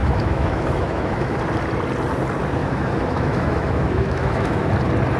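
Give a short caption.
Outboard engines of tow boats running steadily under load as they bring a swamped center-console boat in alongside, with water rushing along the hulls and wind on the microphone.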